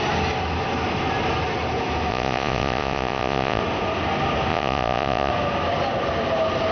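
Mexico City Metro train running in along the station platform, slowing as it pulls in: a steady rumble under an electric whine that falls slowly in pitch.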